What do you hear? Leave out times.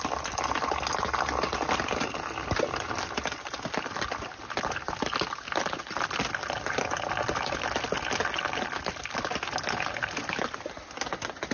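Water poured in a thin, steady stream from a small camp pot into an enamel mug of coffee, splashing and gurgling into the liquid, with many small ticks of drops and splashes.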